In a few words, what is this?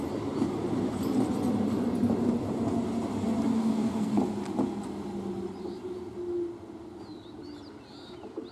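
train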